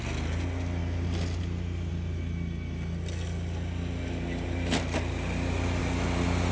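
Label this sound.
lawn mower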